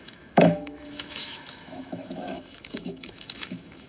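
Masking tape pulled off its roll, with one sharp loud tearing rip about half a second in, then quieter crinkling and peeling sounds as the strip is handled and stretched.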